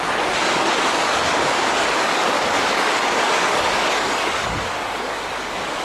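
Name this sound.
waves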